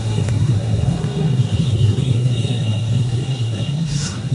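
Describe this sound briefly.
A steady low rumble in the background, with a few sharp clicks as metal pipe fittings are fitted to a pressure washer pump head.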